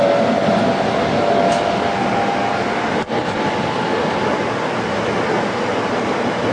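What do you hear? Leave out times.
Running noise inside a moving commuter train car: wheels on the rails and a steady rumble.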